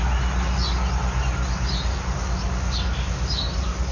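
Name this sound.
bird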